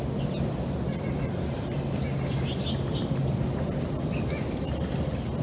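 Wild birds chirping: many short, high chirps, some quickly falling in pitch, with one louder chirp about half a second in, over a faint low hum.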